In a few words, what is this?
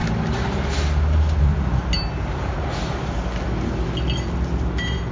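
traffic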